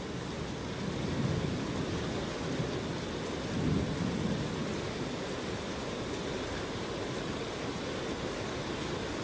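A river in flood running as a raging torrent: a steady rush of water, with low rumbling swells about one and a half and three and a half seconds in.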